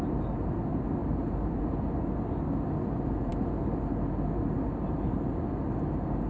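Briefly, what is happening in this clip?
Steady rumble and hiss of a moving vehicle.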